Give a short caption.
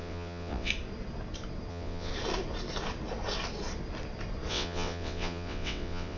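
Close-miked eating: a man biting and chewing food held in his hand, with a few sharp clicks of a metal spoon against a plate.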